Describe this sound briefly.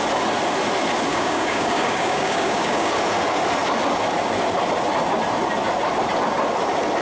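Narrow-gauge steam locomotive and train running along the line: a steady rumble with wheel clatter over the rail joints.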